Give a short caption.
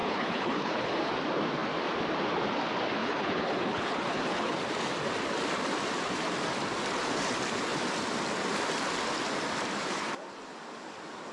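Steady rush of a shallow, clear stream running over a stony riffle.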